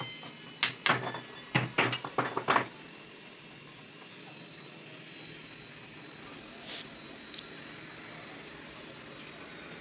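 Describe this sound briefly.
A hammer striking steel parts again and again, each blow with a short metallic ring. There are a few scattered blows.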